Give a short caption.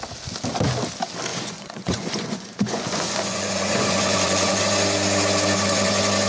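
Cane being chopped: irregular knocks and sharp cracks with a rustle of stalks.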